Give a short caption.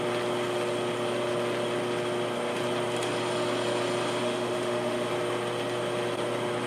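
Drill press running with a Tapmatic tapping head, tapping 2-56 threads into a titanium knife handle slab.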